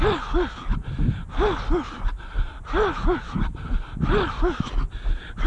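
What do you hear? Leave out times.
A runner's hard, rhythmic breathing.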